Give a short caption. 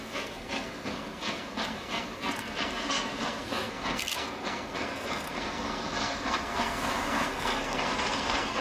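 Quincy Railroad No. 2 steam locomotive working toward the listener with a train of freight cars, its exhaust chuffing in a steady beat and growing steadily louder.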